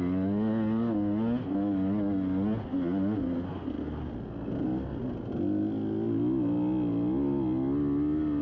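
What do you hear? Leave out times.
Dirt bike engine running under the rider, revving up and down over and over as it is ridden along a rough trail.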